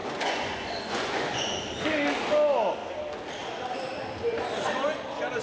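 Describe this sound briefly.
Squash ball struck by rackets and hitting the court walls.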